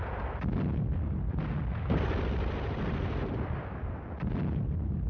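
Battle sounds: artillery fire and explosions over a continuous low rumble, with several sharp blasts cutting in, the loudest about two seconds in.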